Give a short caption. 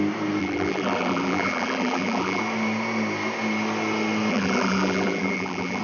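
Kirby Avalir 2 (G10D) upright vacuum cleaner running on carpet: a steady motor-and-fan drone with a thin high whine over it, its pitch dipping slightly now and then as it is pushed across the pile.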